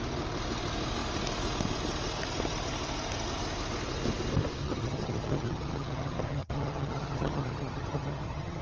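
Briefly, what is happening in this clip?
Steady low engine hum of a vehicle at idle. A few handling clicks are scattered through it.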